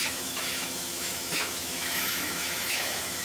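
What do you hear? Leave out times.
Pipeline milking system running: a steady hiss of air with a low steady hum and irregular short clicks.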